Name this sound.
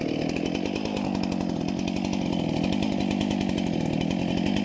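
chainsaw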